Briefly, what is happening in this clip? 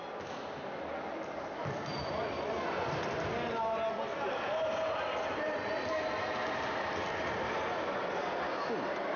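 Indoor futsal match in an echoing sports hall: players and bench shouting, with the ball being kicked and bouncing on the hard court.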